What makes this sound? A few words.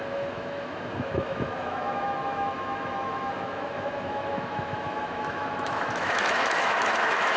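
applause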